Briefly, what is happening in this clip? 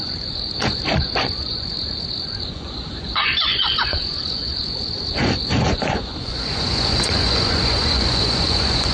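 Night insect chorus, a steady high-pitched trill.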